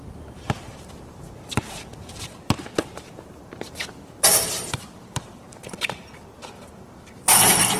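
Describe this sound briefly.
A basketball being dribbled on a hard outdoor court.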